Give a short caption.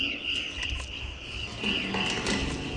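Soundscape soundtrack of the dance performance: an irregularly pulsing low rumble under a fluttering high buzz that holds steady, with scattered clicks.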